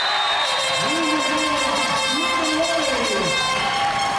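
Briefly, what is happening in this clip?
Indoor volleyball rally.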